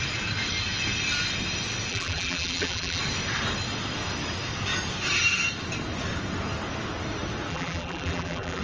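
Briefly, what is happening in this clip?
Double-stack intermodal container train rolling past at close range: a steady heavy rumble of wheels on rail.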